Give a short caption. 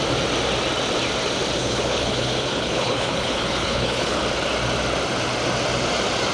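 Steady wind noise and outdoor ambience on the water.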